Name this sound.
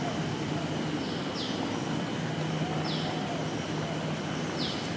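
ambient noise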